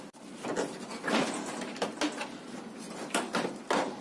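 Plastic front grill of a Midea split AC indoor unit being pressed back onto the body, knocking and clicking as its locks are worked into place: a series of about eight sharp knocks, the loudest about a second in and again near the end.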